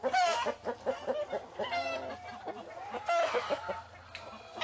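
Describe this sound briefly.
Chickens clucking.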